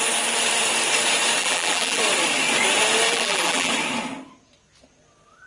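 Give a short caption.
Steele mixer grinder's motor running, dry-grinding roasted dried red chillies and urad dal in its small steel jar.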